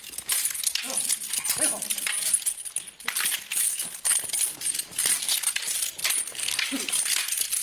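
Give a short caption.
Wooden staffs clacking against each other in quick, irregular strikes as two men spar with them.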